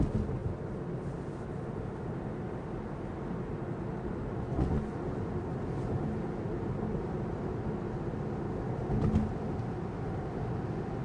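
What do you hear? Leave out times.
Tyre and road noise heard inside the cabin of a Tesla Model 3 electric car driving onto the freeway: a steady low rumble, with a few brief thumps.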